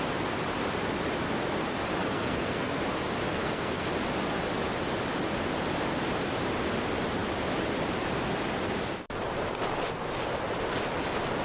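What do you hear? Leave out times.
Steady rush of water pouring over a reservoir dam spillway, flowing strongly.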